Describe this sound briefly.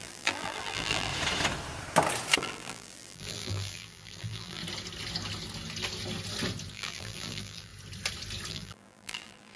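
A cleaver knocking a few times on a wooden chopping board as tofu skin is sliced.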